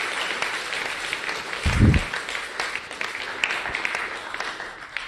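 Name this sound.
applause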